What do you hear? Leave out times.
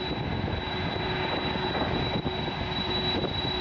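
Boeing 747's jet engines running as the aircraft taxis.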